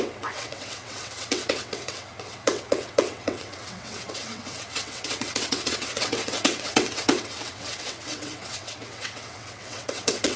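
Badger shaving brush working shaving lather over the face and chin: a faint, irregular crackle of short wet clicks, coming in clusters.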